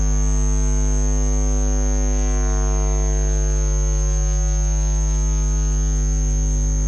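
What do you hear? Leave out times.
Steady electrical mains hum, buzzy with overtones, with a thin high-pitched whine above it.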